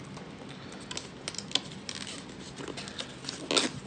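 Plastic wrapping and styrofoam packaging crinkling and rustling as a boxed model train car is handled, in scattered crackles with a louder one near the end.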